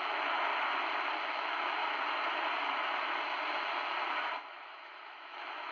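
Loud shortwave static hissing from the speaker of a Tecsun PL-450 portable radio tuned to 3330 kHz, where the Canadian time signal is at best barely audible under the noise. The hiss drops in level about four and a half seconds in.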